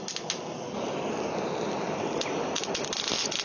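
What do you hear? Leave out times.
Common ivy (Hedera helix) leaves crackling with rapid clusters of sharp pops as steam builds inside the thick epidermis and blows pinpoint holes through the leaf, over the steady rushing of a gas torch flame.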